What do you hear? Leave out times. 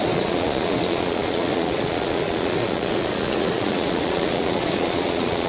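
Steady rush of moving water in a small aquarium tank, with a few faint ticks scattered through it.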